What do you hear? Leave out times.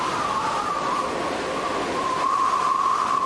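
Howling wind.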